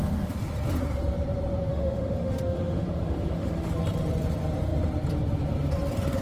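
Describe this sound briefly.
Engine and road noise of a vehicle driving through city traffic, steady apart from a few brief dips.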